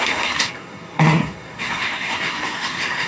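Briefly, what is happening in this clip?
Plastic bottle and powder tub handled on a stone kitchen counter while powder is mixed into water: a run of clicks, taps and knocks from lids and scoop.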